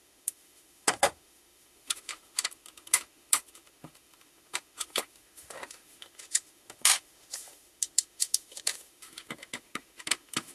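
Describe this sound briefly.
Hands working parts loose inside the plastic case of an opened power-supply brick.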